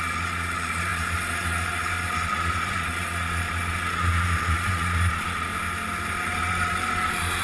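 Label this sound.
snowmobile engine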